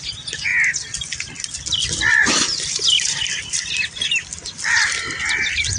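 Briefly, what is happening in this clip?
Goats and sheep grazing.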